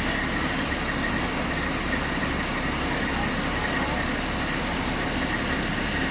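Fire truck's diesel engine running steadily at the fireground, a constant low hum with a thin steady high whine over it.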